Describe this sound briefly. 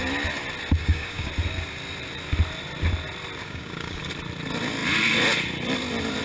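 Yamaha YZ250 two-stroke dirt bike engine being ridden hard.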